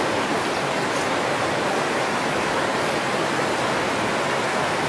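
Steady rushing of a shallow, rocky creek flowing over stones, an even hiss of moving water with no rise or fall.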